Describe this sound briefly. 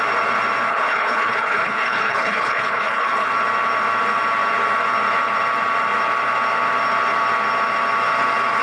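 Metal lathe running steadily while a turning tool takes a cut along a mild steel bar. The motor and gear train give an even, unchanging whine with several steady tones.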